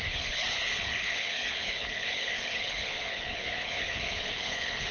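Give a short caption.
Pressure washer running steadily, its motor and pump humming under the strong hiss of snow foam spraying from an Autoglym Polar snow foam lance.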